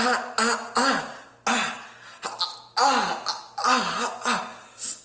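A man letting out a rapid series of about a dozen short, strained yells, as if in pain.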